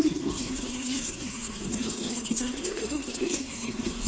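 Bathroom tap running into a washbasin, the stream splashing over a cupped hand. A brief steady tone sounds right at the start.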